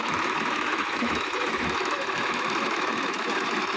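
Sonalika tractor's diesel engine running steadily.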